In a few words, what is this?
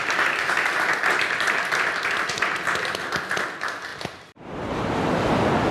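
applause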